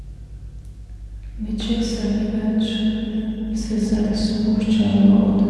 chamber cistern, wine cellar, Maribor - echo, silence, words
wine cistern from 1888, chamber size, vaulted, all covered with glass tiles